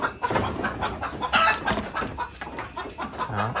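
Chickens clucking, a run of short, irregular calls.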